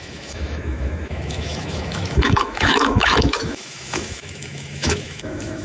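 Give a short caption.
A run of cooking sounds around a charcoal grill.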